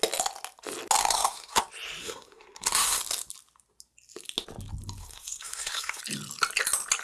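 Close-miked crunching of a tanghulu's hard candy shell, in many sharp crackles for about three and a half seconds. After a brief pause comes quieter, softer chewing of chewy sweets.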